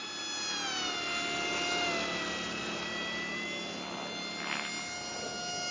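Electric motor and propeller of a cardboard RC model F-22 in flight: a high whine whose pitch falls over the first two seconds or so and then holds steady, over a rushing hiss.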